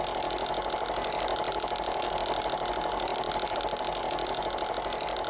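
A small machine running with a steady, fast, even mechanical rattle.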